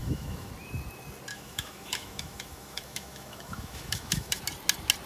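A fork beating raw eggs in a bowl, its tines clicking against the bowl's side. It starts with a few scattered taps, then settles into a quick, even rhythm of about five clicks a second from about four seconds in.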